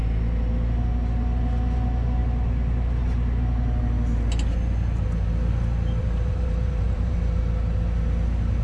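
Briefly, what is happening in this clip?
Massey Ferguson 8470 tractor engine heard from inside the cab, running steadily under load while pulling an eight-furrow plough.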